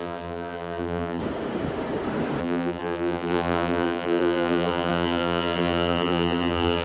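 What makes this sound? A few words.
subway train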